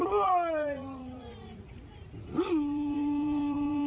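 A voice singing out long calls: one that rises and slides slowly down, then, about two and a half seconds in, a call that rises and settles into a long held note. It is a coconut climber's singing signal that someone is up the palm, warning those below of falling coconuts.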